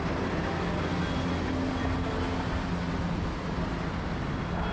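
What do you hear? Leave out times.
Steady low vehicle rumble and hum, with a droning tone running through it and no sharp events.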